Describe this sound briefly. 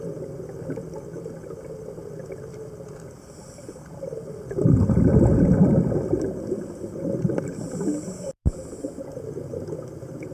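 Scuba diver's exhaled breath bubbling out of the regulator, heard underwater.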